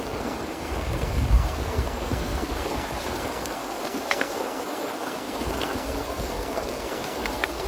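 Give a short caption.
A fast-flowing mountain river rushing steadily over stones, its current strong.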